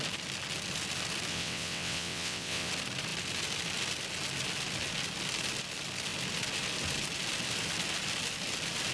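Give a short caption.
Heavy rain pelting a moving car's roof and windshield, heard from inside the car as a steady hiss over a low rumble of road and engine noise.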